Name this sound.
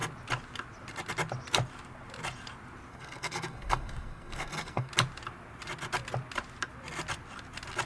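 chisel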